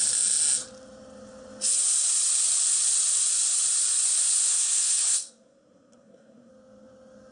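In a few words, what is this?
MIG welder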